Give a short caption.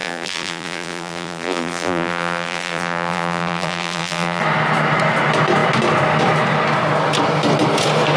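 A metal baking tray is picked up and slid into a built-in electric oven, with scattered clicks and knocks of the tray and the oven door.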